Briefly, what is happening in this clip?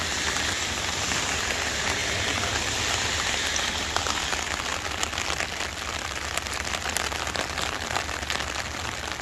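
Steady rain falling, an even hiss.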